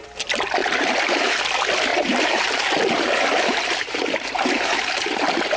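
Water splashing and sloshing as raw chicken pieces are washed by hand in a large metal pot of water.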